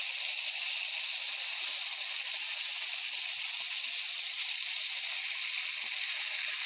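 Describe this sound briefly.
Pieces of pig's trotter frying in hot oil in a metal pan, a steady sizzle that holds evenly throughout.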